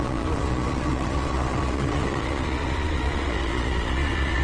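Fire truck engine running steadily, driving its pump to feed water into the hoses: a low rumble that grows stronger about halfway through, with a faint steady whine above it.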